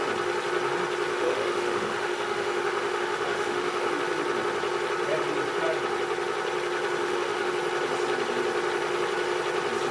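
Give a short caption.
Bridgeport vertical milling machine running steadily.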